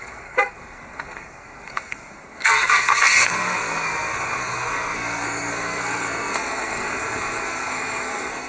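Two short chirps, then the 2013 Chrysler 200 S's 3.6-litre Pentastar V6 cranks and fires on remote start about two seconds in. It flares briefly, then settles into a steady idle.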